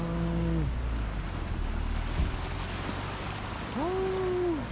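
Sea waves washing against shoreline rocks under a steady rush, with wind rumbling on the microphone. A drawn-out vocal "wow" trails off in the first second, and another short exclamation rises and falls about four seconds in.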